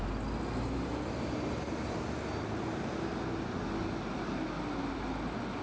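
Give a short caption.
Fire engines responding with sirens through city traffic, heavy engine and road noise under a slowly wavering siren tone.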